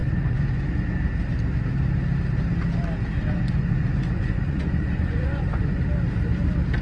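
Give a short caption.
A crane's engine running steadily with a low drone as it lifts a rebar cage upright, with a few faint metallic ticks.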